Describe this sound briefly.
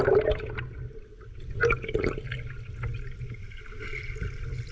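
Sea water sloshing and gurgling around a camera that dips below and breaks the surface, heard muffled and bubbly while it is under, over a steady low rumble.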